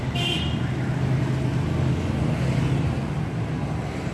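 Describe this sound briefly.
Street traffic.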